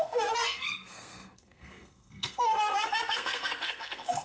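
Baby laughing: a short high-pitched giggle at the start, then after a brief pause a longer run of quick belly laughs.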